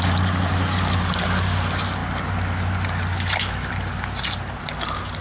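Goats biting and chewing watermelon held in a hand, with scattered crisp crunches and clicks, the clearest about three and a half seconds in, over a steady low hum.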